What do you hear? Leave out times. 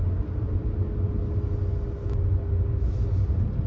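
Steady low rumble of road and engine noise inside a moving tour coach.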